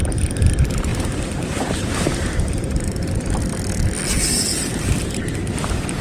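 Low, steady rumble of wind and water around a kayak, with a few light clicks from a spinning reel and rod being handled while a lure is worked.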